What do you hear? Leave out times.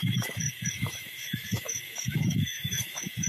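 Night insect chorus: a fast, evenly pulsing high trill over a steady high hum, typical of crickets. Irregular soft low thumps come and go throughout.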